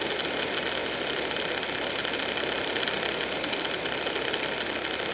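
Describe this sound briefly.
Buell 1125R motorcycle's V-twin engine running at a steady cruise, mixed with wind and road noise at the bike-mounted camera.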